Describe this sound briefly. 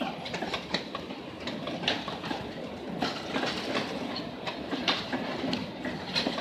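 Freight wagons (grain hoppers and box wagons) rolling past close by: a steady rumble of steel wheels on rail with a continuous clickety-clack of wheels over the rail joints.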